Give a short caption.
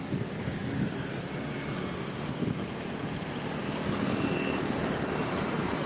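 Road traffic.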